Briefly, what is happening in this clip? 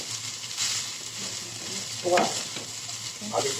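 Wooden spatula stirring and scraping fried rice around a nonstick wok, a few separate scrapes over a steady frying sizzle.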